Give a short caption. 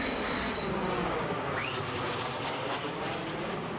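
F-15E Strike Eagle's twin jet engines on landing approach overhead: a loud, steady jet rumble with a sweeping phasing to it and a high whistle above that dips in pitch and rises again.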